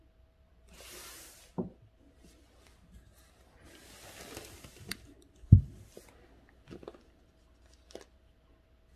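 Sheet of calligraphy paper rustling and sliding over a tabletop in two short stretches, with a dull thump about five and a half seconds in and a few light taps after it.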